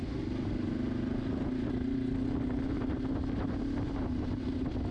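Kawasaki KLE500 parallel-twin engine running at steady revs as the bike is ridden slowly along a slippery muddy trail.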